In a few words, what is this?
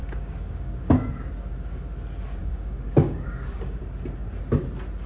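thump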